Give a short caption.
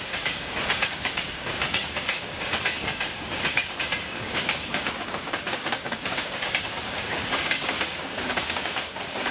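Freight wagons of a long train rolling past at speed: a continuous rumble and metallic rattle with a steady clickety-clack of many wheelsets knocking over the rail joints.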